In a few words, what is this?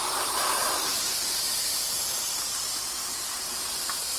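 aerosol spray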